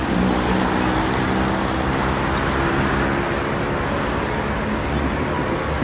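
Steady noise of heavy multi-lane road traffic, cars and buses running below.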